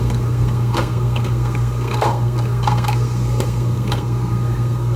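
A few faint, irregular clicks and taps from a cardboard pasta box being handled, over a steady low hum.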